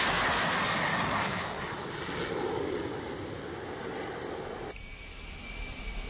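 Loud jet noise of an F-15 Eagle's twin turbofan engines as it flies past, fading to a lower rumble as the jet climbs away. About five seconds in the sound changes abruptly to a quieter steady high whine over a low rumble.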